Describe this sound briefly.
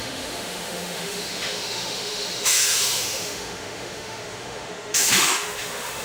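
Rail car toilet with a stainless-steel bowl flushing.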